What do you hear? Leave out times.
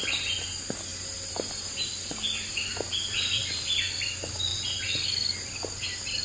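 A steady high-pitched insect drone with many quick bird chirps coming in clusters, over a low steady hum.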